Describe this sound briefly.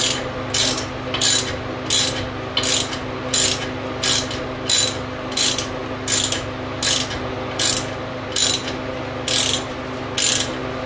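Ratchet wrench backing out the last water pump bolt on a Chevy 350 small-block.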